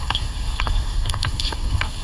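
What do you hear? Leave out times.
Metal climbing hardware clinking and jangling: carabiners and quickdraws knocking against the chains and bolt hangers of a sport anchor while it is being clipped, a scatter of sharp clinks with a few brighter jingles. A low steady rumble runs underneath.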